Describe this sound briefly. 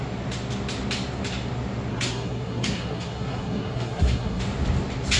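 Kendo fencers facing off with bamboo shinai.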